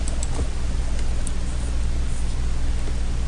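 Scattered faint clicks of a computer mouse and keyboard over a steady low hum, with two sharp clicks in quick succession near the end.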